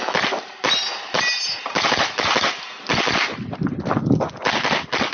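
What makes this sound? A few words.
gunshot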